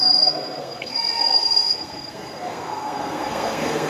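Shrill whistle blasts from the pool-side crowd cheering a swimming race: one ends about half a second in, and another starts about a second in, sweeping up into a high held note for about a second and a half. Crowd voices run underneath and grow busier near the end.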